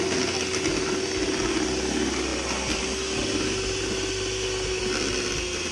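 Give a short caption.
Electric stand mixer running steadily, its beaters whirring through cake batter in the bowl with a constant motor hum.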